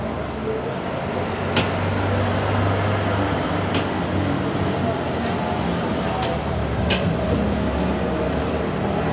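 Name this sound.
background noise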